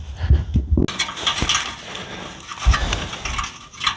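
Irregular handling noises at a motorcycle's exhaust mounting bolts: scattered clicks and scraping, with a sharp knock about a second in and another thump near three seconds in.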